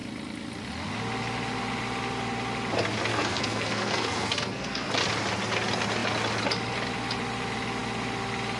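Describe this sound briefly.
Kubota U-30-5 compact excavator's diesel engine running while the hydraulics work the boom and arm.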